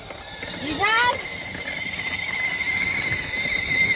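Battery-powered ride-on toy car setting off, its electric drive motor whining steadily at a high pitch from about one and a half seconds in. Just before, there is a short rising call.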